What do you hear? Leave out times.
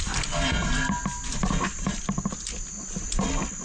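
Irregular footsteps and scuffs on a muddy forest trail, over a steady high-pitched insect drone.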